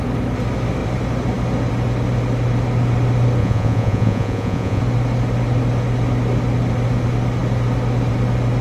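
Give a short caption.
Restaurant kitchen freezer humming: a steady, unchanging low drone with a faint even hiss over it.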